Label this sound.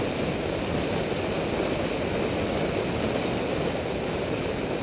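wind noise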